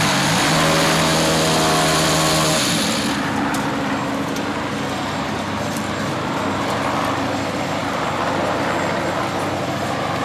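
Toyota GR Yaris Rally1 rally car's turbocharged four-cylinder engine running as the car climbs the podium ramp. The note dips briefly near the start and holds steady for about three seconds, then gives way to a rougher, noisier sound.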